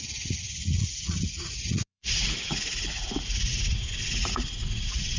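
A steady high chorus of night insects with scattered knocks and rustles; the sound cuts out abruptly about one and a half seconds in, then the insect chorus returns over a low rumble and occasional crackles from a small kindling fire.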